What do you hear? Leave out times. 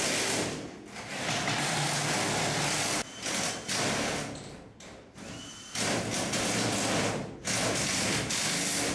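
Cordless impact drivers running nuts onto bolts through the steel arch panels of a quonset hut, with a rapid hammering rattle.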